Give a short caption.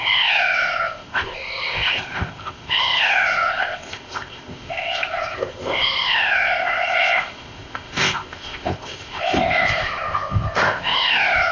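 A cat meowing over and over: about eight meows, each one falling in pitch, with a few sharp clicks between them.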